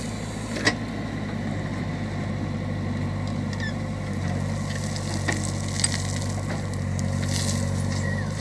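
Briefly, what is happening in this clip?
JCB 3DX backhoe loader's diesel engine running steadily, its note rising and falling in level several times as the backhoe arm digs. Several sharp clanks of metal on metal cut through it.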